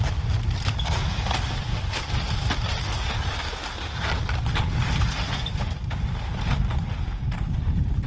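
Wind buffeting the microphone as a heavy low rumble, over crunching footsteps in deep snow and the hiss of loaded gear sleds dragged through it.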